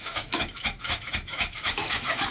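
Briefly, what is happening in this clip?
A dog scraping and tearing wallpaper off a wall with its teeth: irregular scrapes, small clicks and short ripping bursts of paper.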